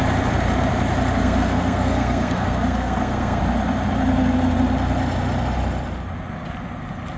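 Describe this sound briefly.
Diesel engine of a bobtail semi tractor running as the truck pulls past close by, a loud low rumble.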